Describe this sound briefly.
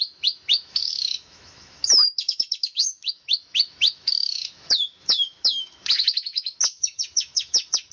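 Long-tailed shrike calling.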